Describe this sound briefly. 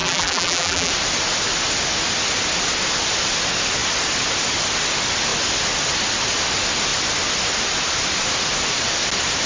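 Steady white noise, an even hiss.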